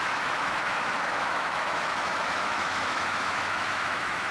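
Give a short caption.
Boeing 747-400's four Rolls-Royce RB211 turbofan engines at take-off thrust as the airliner climbs away after lift-off.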